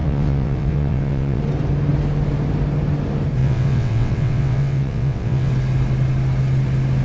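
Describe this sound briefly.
Workshop metal lathe's electric motor and drive running steadily, a low even hum.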